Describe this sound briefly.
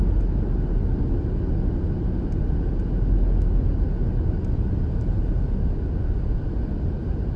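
A car driving on a snow-covered road, heard from inside: a steady, low rumble of road and engine noise.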